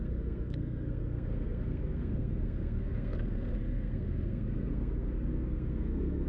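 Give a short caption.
Steady low rumble of a vehicle on the move: engine and road noise, with a few light clicks.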